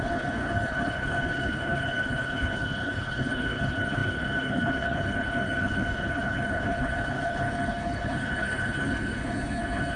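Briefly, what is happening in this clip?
Helicopter turbine engine and rotor noise, heard from aboard the helicopter: a steady drone with several high, whining tones held throughout.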